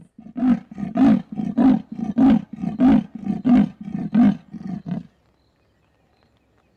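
A female leopard sawing: a series of about ten harsh rasping strokes, in and out, roughly two a second. They build up, then fade and stop about five seconds in. This is the leopard's territorial advertising call.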